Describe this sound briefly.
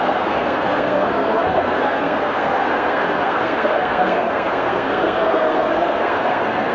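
Crowd chatter in a gymnasium: many people talking at once in a steady hubbub of overlapping voices, with no single voice standing out.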